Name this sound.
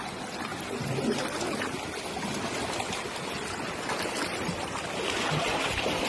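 sea waves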